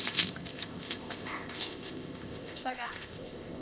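Footsteps and rustling through debris-strewn ground, with a few sharp clicks and scrapes in the first second. A brief spoken fragment comes near the end.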